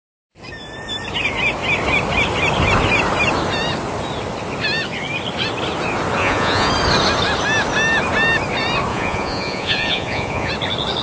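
Birds chirping in quick, repeated short calls over a steady outdoor rushing noise that swells gently now and then, starting after a moment of silence.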